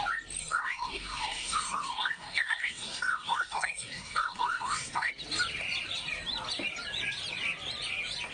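Caged songbirds singing: clear whistled notes that slide up and down, joined about five and a half seconds in by dense, high chattering from many birds at once.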